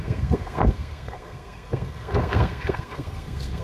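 Strong wind gusting across the microphone in uneven buffets, with a low rumble underneath.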